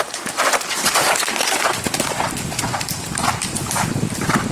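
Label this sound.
horse hooves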